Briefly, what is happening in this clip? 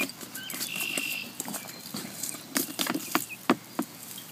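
Young chickens giving soft, short chirps in scattered clusters, with many light clicks and rustles of the birds scratching, pecking and moving about on grass and in a plastic crate.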